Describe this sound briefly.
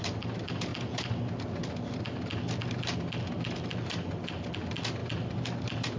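Manual typewriter keys struck in a fast, uneven run of sharp clacks, over a low steady hum.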